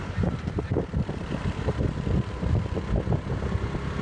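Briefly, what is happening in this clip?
Engine and road noise of a moving road vehicle, heard from on board: a steady low drone.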